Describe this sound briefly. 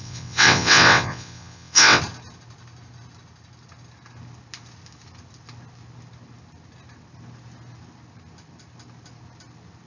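A metal frying pan being handled on an electric coil stove.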